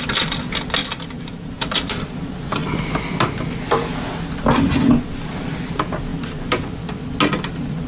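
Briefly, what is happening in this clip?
Hands working a 10-gauge ground wire and the grounding post of an Ethernet surge protector: scattered small metallic clicks and clinks with a few sharper knocks, over a steady low hum.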